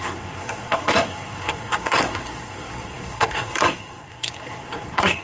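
White plastic packing straps around a new trailer tire being cut loose: four sharp snaps, each a strap parting.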